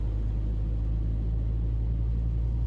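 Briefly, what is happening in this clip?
Scania OmniCity N230UD bus with its five-cylinder 9-litre diesel engine under way, heard from inside the passenger saloon. The engine note shifts several times as the automatic gearbox changes gear. A few faint ticks and rattles from the bodywork come through.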